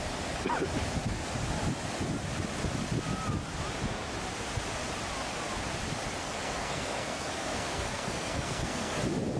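Steady rushing hiss of a large fountain's falling water, with a low rumble of wind on the microphone. A brief sharp sound about half a second in stands out. The hiss thins near the end.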